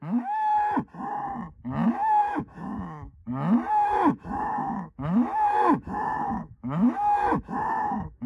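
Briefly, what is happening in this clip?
Black Angus bull bellowing: two long calls.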